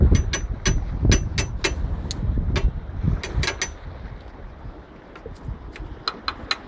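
Quick sharp taps of a small hard object knocked against a metal stair handrail, some with a short ringing tone, coming in clusters and thinning out in the second half, with wind rumbling on the microphone.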